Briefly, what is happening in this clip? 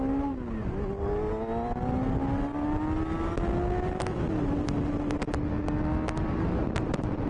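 1998 Yamaha YZF600R Thundercat's inline-four engine accelerating hard through the gears on a 0–100 km/h run.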